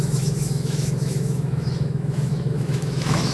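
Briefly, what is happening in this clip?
Hands pressing and squeezing a heap of loose gym chalk powder, giving soft, irregular crunches and squeaks over a steady low rumble.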